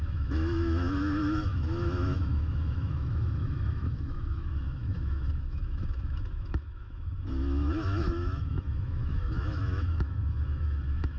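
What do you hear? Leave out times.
2023 KTM 250 XC two-stroke dirt bike engine under way, its revs climbing and dropping again and again as it is ridden through the laps, over a constant heavy low rumble.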